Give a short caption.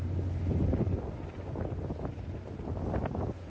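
Boat engines running with wind buffeting the microphone and water rushing past the hull, a steady low hum under rushing noise.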